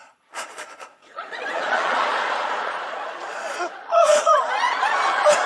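Theatre audience laughing, rising to a steady laugh about a second in. From about three and a half seconds in, a man's high, wavering wails of mock fright ride over the laughter.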